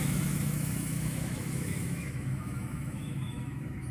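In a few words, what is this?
rumble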